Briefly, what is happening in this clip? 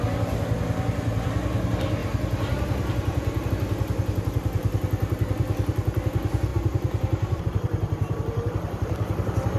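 Truck and motorcycle engines running steadily as heavy sugarcane trucks come down a steep road.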